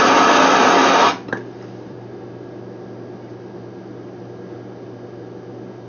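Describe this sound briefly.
Handheld gas torch lit with a short puff.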